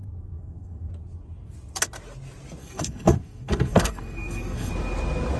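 Sounds inside a Tesla electric car's cabin: a low rumble, then several sharp clicks and knocks about two to four seconds in, followed by a steady hum with a faint high whine that grows louder toward the end.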